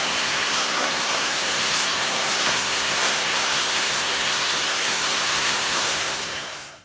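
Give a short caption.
MIG welding arc on mild steel tube.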